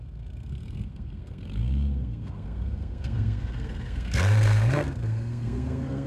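Sports car engines idling, with a rising rev about one and a half seconds in and a louder rev about four and a half seconds in.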